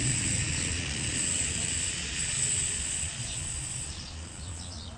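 Outdoor ambience with a steady, high-pitched insect drone in the background, such as crickets or cicadas, over a faint low hum. It grows a little quieter toward the end.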